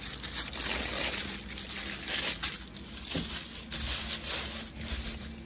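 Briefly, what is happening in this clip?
Plastic bin bags and food packaging rustling and crinkling as gloved hands rummage through discarded groceries in a dumpster, with irregular soft knocks of items being shifted.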